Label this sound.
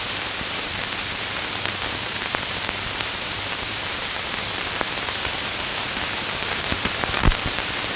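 film noise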